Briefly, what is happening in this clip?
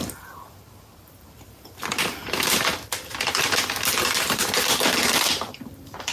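Crinkling of a plastic bag of taco-seasoned shredded cheese being handled and reached into, in two spells of rapid crackling.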